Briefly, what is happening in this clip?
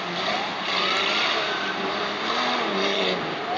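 Jeep CJ-5 off-road race car's engine revving hard, its pitch rising and falling again and again as it is driven.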